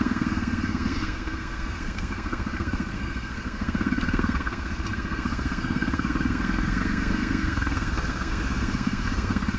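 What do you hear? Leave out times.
ATV engine running off-road.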